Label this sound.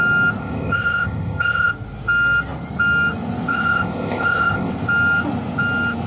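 excavator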